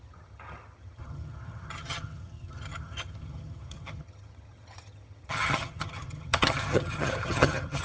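Table knife spreading cream cheese on a slice of bread: soft scraping strokes over a low hum, with short silent gaps in the first half. The scraping turns louder and scratchier about two-thirds of the way in.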